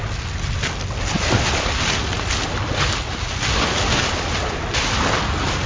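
Black plastic garbage bag crinkling and rustling in bursts as it is gathered up by hand, over steady wind noise on the microphone.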